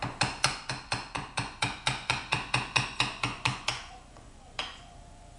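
Wooden mallet striking a wood chisel cutting into a wooden gunstock: a quick, even run of taps, about four or five a second, for about four seconds, then one more tap about a second later.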